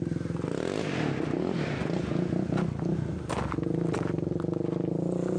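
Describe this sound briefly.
Honda 400EX ATV's single-cylinder four-stroke engine idling steadily, with a few sharp knocks along the way.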